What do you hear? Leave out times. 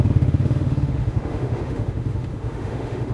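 Motorcycle engine idling with a low, even pulsing.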